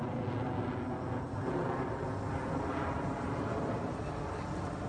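Military jet engine noise overhead, a steady loud rumble.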